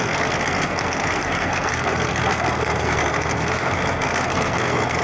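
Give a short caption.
Farm tractor's diesel engine running steadily under load, driving a trenching machine that cuts a trench in the ground and throws up soil.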